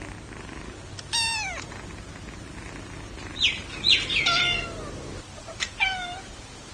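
Kitten mewing repeatedly: about six short, high-pitched meows, each falling in pitch, one to two seconds apart.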